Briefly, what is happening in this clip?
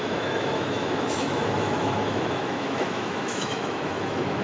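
Freight cars of a long intermodal train rolling steadily across a trestle bridge, the wheels rumbling on the rails. Thin high wheel squeals come and go, and there are a few sharp clanks.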